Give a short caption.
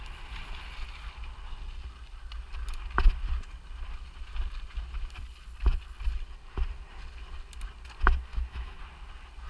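Mountain bike ridden fast over a forest trail: tyres hissing on dirt with frequent sharp rattles and knocks from roots and rocks jolting the bike, over heavy wind rumble on the microphone.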